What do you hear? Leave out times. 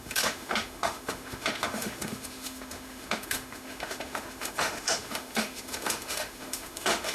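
Irregular small plastic clicks and rattles of wire connectors being unplugged and wiring handled inside an opened CD changer chassis, with a faint steady hum underneath.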